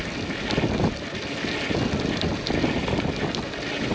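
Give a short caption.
Wind buffeting the microphone of a camera on a moving bicycle, rising and falling in uneven gusts, over the rolling noise of the ride.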